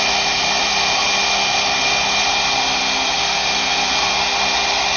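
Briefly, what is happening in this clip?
Hair dryer blowing steadily to dry wet watercolour paint: an even rush of air with a faint high whine and a lower hum held level.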